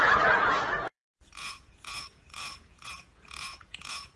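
A thumb strummed across the teeth of a comb: six short strokes, about two a second. Before them, a loud noise cuts off abruptly about a second in.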